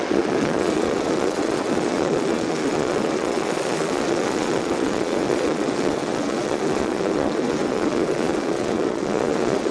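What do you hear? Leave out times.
Outboard motor of a small motorboat running steadily, a constant drone without changes in speed.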